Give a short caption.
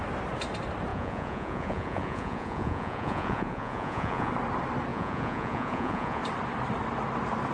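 Steady road traffic noise from passing cars.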